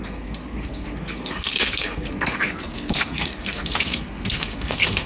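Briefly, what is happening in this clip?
Miniature schnauzer's claws clicking and scrabbling on a wooden floor in quick, irregular taps.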